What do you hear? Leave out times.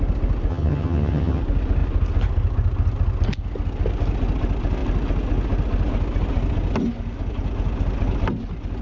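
Universal 445 DT tractor's diesel engine running steadily under load, driving a cone (screw) log splitter. Logs split with repeated sharp cracks of wood as the cone bores into them.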